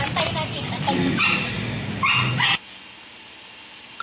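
Three short, high-pitched yelps over faint background voices, then the sound cuts off suddenly about three quarters of the way through, leaving near silence.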